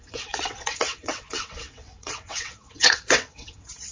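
Pump-spray perfume bottle being spritzed over and over in a quick run of short sprays, with two of the loudest about three seconds in.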